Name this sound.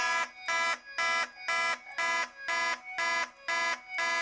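fire alarm horn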